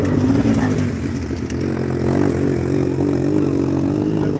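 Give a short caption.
Motocross sidecar outfits' engines running on a dirt track, revving up and down as they pass.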